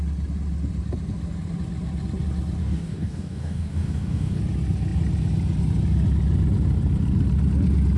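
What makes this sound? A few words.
car engine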